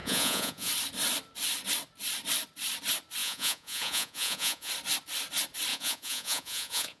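A handsaw cuts through a block of ultra-lightweight, fibre-reinforced cellular concrete, rasping in quick even back-and-forth strokes, about three to four a second. The sawing stops about a second before the end, and a few light knocks follow.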